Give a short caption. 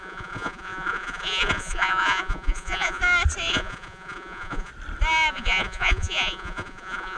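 Rowing shell under way.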